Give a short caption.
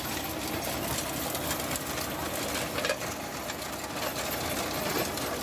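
John Deere 3028EN compact tractor's three-cylinder diesel engine running steadily under load while its PTO drives a rear-mounted Greensystem RT6012 rotavator, the spinning blades churning through dry soil. A few sharp knocks stand out over the steady noise.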